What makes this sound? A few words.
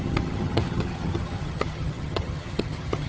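ticking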